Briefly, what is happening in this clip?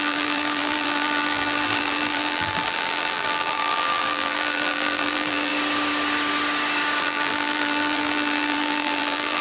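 Robot vacuum cleaners running across a hardwood floor.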